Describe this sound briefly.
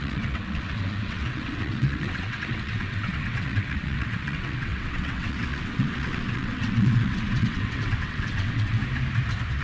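Model trains running on a large layout.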